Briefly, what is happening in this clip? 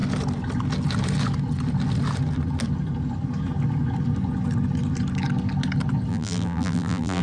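Crushed ice crunching and clicking as an otter pup noses and paws through it, many small sharp clicks over a steady low hum.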